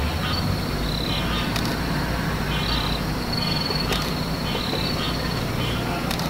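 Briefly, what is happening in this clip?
Night insects chirping in short, repeated trills, over a low steady background rumble.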